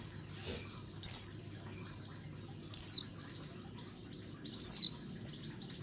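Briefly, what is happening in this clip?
A dense chorus of many white-eyes (pleci) chirping all at once, made up of quick, falling chirps.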